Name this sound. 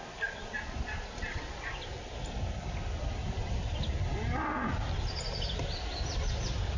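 turkey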